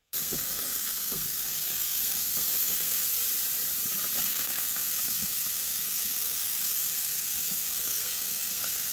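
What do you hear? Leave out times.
Moose steak sizzling on hot grill grates: a steady hiss with small pops and crackles.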